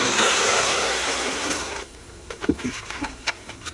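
Bubble wrap and plastic packing rustling steadily for about two seconds as a product box is pulled out of a cardboard shipping box. It is followed by a few light taps and clicks from handling the box.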